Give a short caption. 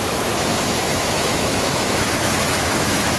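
Mountain stream rushing and splashing over granite boulders and small cascades: a steady, even rush of water that shifts slightly in tone a few times.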